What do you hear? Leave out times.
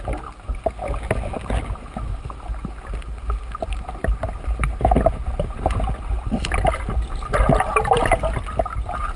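Rope swing into a jungle pool, heard from the rider's point of view. A steady high drone comes first.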